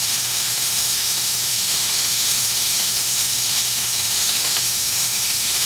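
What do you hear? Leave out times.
New York strip steak sizzling in hot oil in a frying pan: a steady hiss.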